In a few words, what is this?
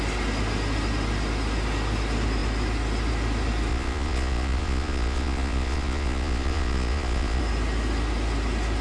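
truck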